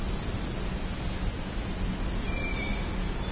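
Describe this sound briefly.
Steady high-pitched insect chorus.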